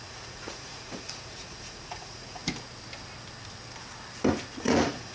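A few faint scattered clicks and a sharper tick, then two loud knocks about half a second apart near the end.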